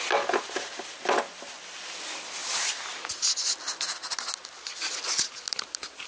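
Two sharp knocks about a second apart, then a run of light clicks and rustling from objects being handled.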